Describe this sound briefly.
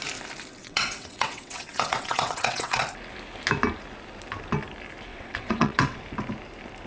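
A metal spoon stirs and scrapes a thick egg, avocado and mayonnaise mixture in a glass bowl, clicking against the glass.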